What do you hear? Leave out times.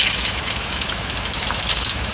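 Outdoor background noise.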